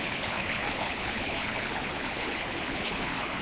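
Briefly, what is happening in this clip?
Floodwater splashing and running.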